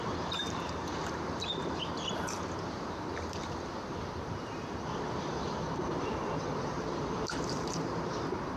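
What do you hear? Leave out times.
River water dripping and plopping at the rocky edge.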